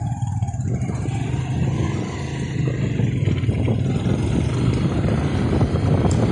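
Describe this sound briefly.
Small motorcycle engine running under way, with wind and road noise on the microphone.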